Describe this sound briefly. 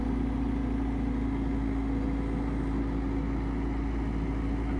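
Tracked excavator's diesel engine running steadily under load while digging and loading soil, a low rumble with a steady whine over it and a few knocks.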